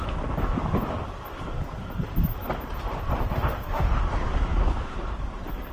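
Mountain bike descending a rough, rocky dirt trail: a continuous tyre and frame rumble with irregular clattering knocks as the bike goes over roots and stones.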